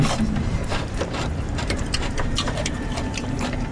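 Eating at a table: scattered light clicks and taps of chopsticks and spoons against bowls and plastic containers, mixed with mouth sounds.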